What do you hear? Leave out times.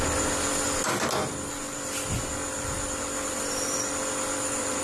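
A steady, even hum made of several fixed tones, like room machinery or an electrical hum.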